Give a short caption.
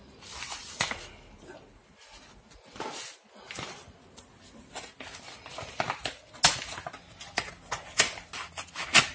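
Plastic padded mailer crinkling and rustling as it is handled and cut open with scissors.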